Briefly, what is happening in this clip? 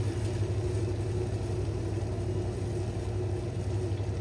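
Gas wok burner running with a loud, steady low roar and a constant hum, while eggs sizzle in oil in the wok as they are stirred.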